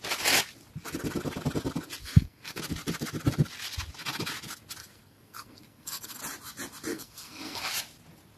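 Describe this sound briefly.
A 3D-printed ball-bearing baren rubbed over paper on an inked relief block, burnishing the print, with a scraping rub in uneven strokes.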